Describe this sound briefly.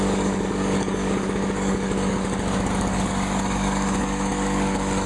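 1986 Lawn-Boy 8461 Commercial mower's two-stroke engine running steadily.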